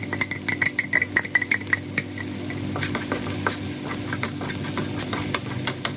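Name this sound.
frying food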